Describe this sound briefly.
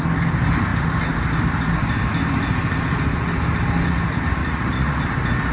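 Loaded mineral hopper wagons of a freight train rolling past on the rails, the wheels rumbling and clattering.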